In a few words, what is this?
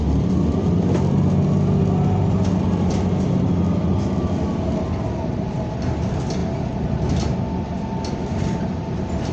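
bus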